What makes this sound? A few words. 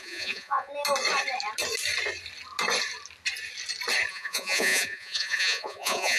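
nut roasting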